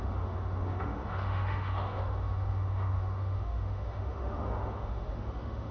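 Engine oil draining from the car's sump into a wheeled waste-oil drain funnel: a liquid trickle over a steady low hum, with a few light clicks near the middle.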